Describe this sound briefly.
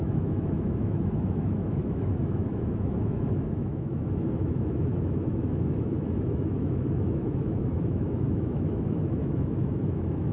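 Steady airliner cabin noise of an Airbus A350-1000 in cruise: a constant low rush of airflow and engine drone.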